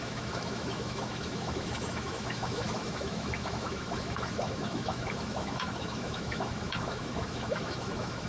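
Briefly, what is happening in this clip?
Aquarium water trickling and dripping over a steady low hum, with scattered small clicks.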